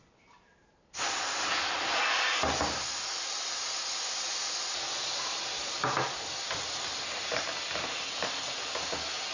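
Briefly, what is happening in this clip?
Water running from a hose into an aeroponic tower garden's reservoir.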